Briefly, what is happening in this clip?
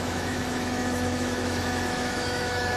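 Vertical hydraulic baler's electric motor and hydraulic pump running, a steady hum with a whine of several held tones.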